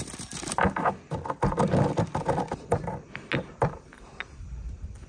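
Whole black peppercorns being crushed in a white mortar and pestle: a dense run of crunching and cracking with sharp knocks of the pestle against the bowl, easing to a quieter scraping about three and a half seconds in.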